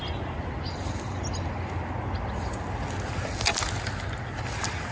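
Steady low wind rumble on the microphone, with one sharp click from the baitcasting reel being handled about three and a half seconds in.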